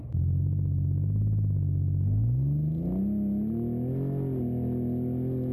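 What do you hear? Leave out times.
A vehicle's engine revving, its pitch rising and falling several times.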